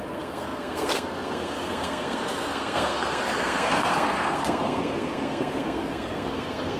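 Steady outdoor noise of wind and vehicle traffic, swelling a little about four seconds in, with a couple of faint clicks.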